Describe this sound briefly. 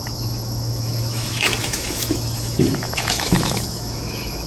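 A steady, high-pitched chorus of insects.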